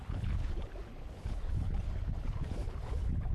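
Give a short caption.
Wind buffeting the microphone in low, uneven gusts, with small waves lapping against the rocks.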